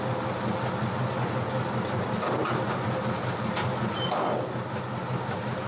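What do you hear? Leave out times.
Dodge 360 V8 in a 1971 Dodge Charger, heard close to the exhaust pipes from under the car. It idles steadily.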